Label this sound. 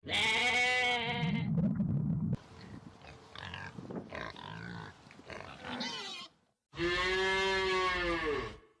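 camel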